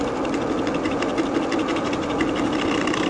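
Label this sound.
lathe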